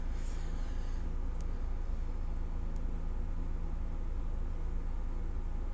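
Steady low background hum throughout, with a faint brief rustle in the first second and a few light clicks in the first few seconds.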